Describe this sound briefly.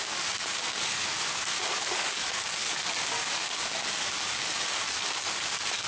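Steady rain falling on a garden pond, an even hiss of drops hitting the water with now and then a single close drop standing out sharply.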